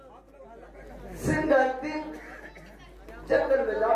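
A man's voice through a stage microphone and PA, delivering theatrical lines in short phrases with pauses between them, with a hall-like echo.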